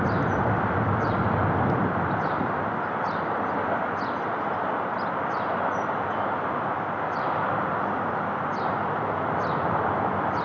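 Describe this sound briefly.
Steady roar of a distant airliner's jet engines on approach.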